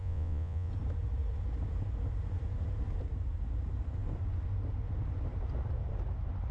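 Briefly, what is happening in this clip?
Steady wind rumble buffeting the microphone of a handlebar-mounted camera on a road bike riding in a pack, with a hiss of tyres on asphalt.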